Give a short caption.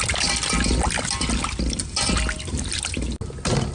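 Carrot and cucumbers being washed by hand in water in a stainless steel basin.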